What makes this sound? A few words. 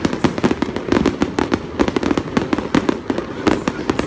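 fireworks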